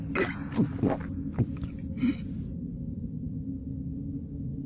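Anime soundtrack effects: about five short, quick sounds that fall in pitch in the first two and a half seconds, over a low steady hum that carries on alone afterwards.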